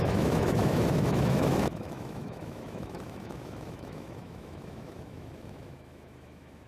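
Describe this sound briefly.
Riding noise from a moving vehicle on a highway: a steady engine hum mixed with wind noise, rising slightly in pitch.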